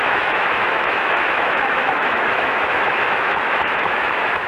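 Large audience applauding, a steady dense clatter of many hands clapping, which cuts off abruptly near the end.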